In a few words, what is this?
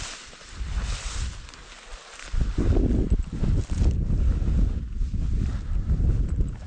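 wind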